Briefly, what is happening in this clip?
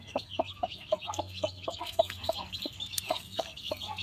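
Newly hatched chicks peeping without pause, many rapid high-pitched cheeps overlapping, with lower clucking calls mixed in.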